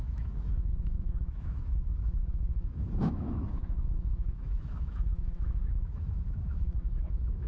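Low, steady rumble of a slow-moving car heard from inside its cabin. About three seconds in there is a single short, sharp sound.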